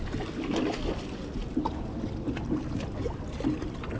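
Steady rushing noise of river water and wind on the microphone, with scattered small clicks.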